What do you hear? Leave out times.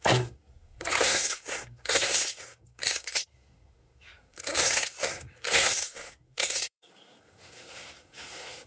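Hand squeezing and poking bubbly, air-filled slime.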